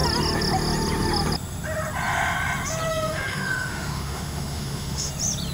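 A rooster crows once, about two seconds in: one drawn-out call that trails off with falling notes. Small birds chirp briefly later.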